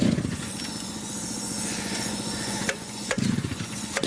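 Stihl two-stroke petrol cut-off saw running at a low idle, with two short bursts of throttle: one near the start and one about three and a half seconds in.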